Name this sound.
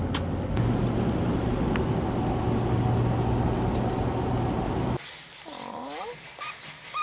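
puppy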